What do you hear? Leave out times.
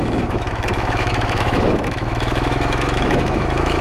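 Royal Enfield Himalayan's 411 cc single-cylinder engine running at trail pace, its revs rising and falling several times with the throttle.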